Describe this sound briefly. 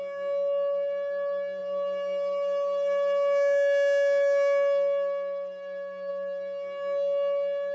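Federal Signal Thunderbolt 1000 single-tone outdoor warning siren sounding a steady tone during a test.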